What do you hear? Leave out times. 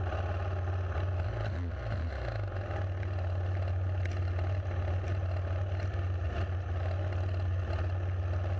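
Enduro motorcycle engine running steadily while riding.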